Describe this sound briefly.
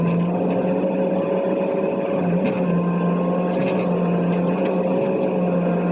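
Zoomlion excavator's diesel engine running steadily under load, heard from the operator's cab, while the bucket drags over gravel, with a few light knocks.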